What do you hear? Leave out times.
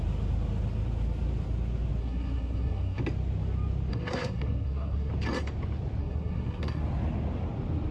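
Steady low rumble of road traffic, with several sharp metallic clanks and knocks from a lever-operated hand juice press squeezing sweet lime halves.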